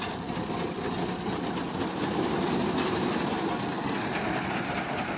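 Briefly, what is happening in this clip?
Paddy combine harvester's engine and machinery running steadily, growing gradually louder.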